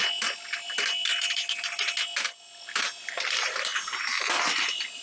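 Typing on a computer keyboard: a run of quick, irregular key clicks, a short pause about two seconds in, then more clicks that thin out near the end.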